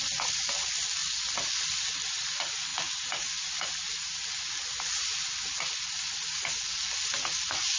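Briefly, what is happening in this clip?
Carrots, mushrooms and garlic sizzling in oil in a frying pan with a steady hiss while a silicone spatula stirs them.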